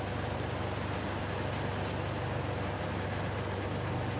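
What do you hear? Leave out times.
Kromhout 3LSD marine diesel engine running steadily while the workboat is under way, heard on board, with the rush of the wake alongside.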